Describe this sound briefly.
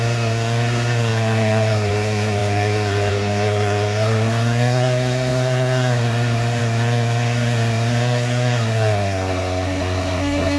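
Two-stroke G272 clone chainsaw with a 36-inch bar and full-chisel chain, running at full throttle while cutting a large green hardwood log.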